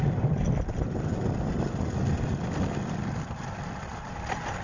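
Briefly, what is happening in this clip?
Motorcycle riding over a rough brick-paved track.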